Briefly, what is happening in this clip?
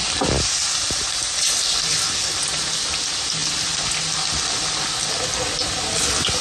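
Chicken pakoras deep-frying in hot ghee.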